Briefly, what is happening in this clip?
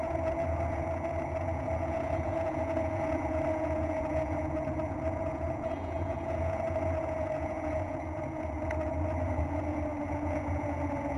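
Wind rumbling on the microphone of a camera riding on a moving bicycle, with a steady hum whose pitch slowly rises and falls.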